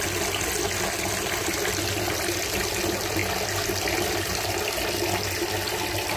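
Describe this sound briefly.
A thin stream of cold water running steadily from a bathtub tap into the tub.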